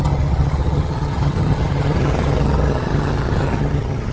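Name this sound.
motorcycle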